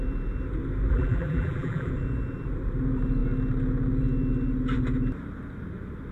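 Fire truck engine running, heard from inside its cab as it pulls up. The engine hum grows stronger about two and a half seconds in and drops away suddenly about five seconds in. A faint high beep repeats about once a second.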